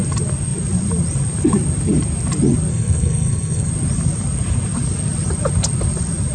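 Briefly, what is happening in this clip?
Steady high-pitched insect drone over a low background hush, with a few brief faint clicks.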